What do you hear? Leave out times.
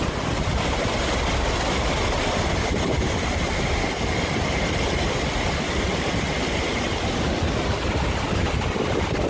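Outdoor city background: a steady rumble of traffic with wind buffeting the microphone. It turns more uneven.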